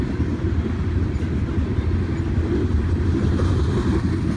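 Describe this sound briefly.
Empty coal cars of a freight train rolling past over a grade crossing.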